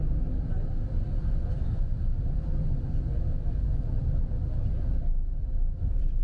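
Steady low rumble of a bus on the move, heard from inside the cabin: engine and tyre noise on the highway, with a faint steady hum over it.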